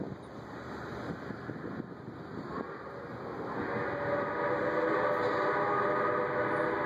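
Rumble of a departing train. About four seconds in, Milwaukee Road 261's steam whistle starts a long, steady chord blast that is still sounding at the end.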